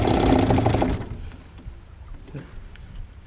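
Boat motor running steadily, then shut off abruptly about a second in, leaving it quiet apart from a couple of faint knocks.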